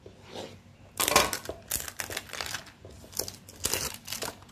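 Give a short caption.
Clear plastic shrink-wrap film crinkling and tearing as it is peeled off a smartphone box.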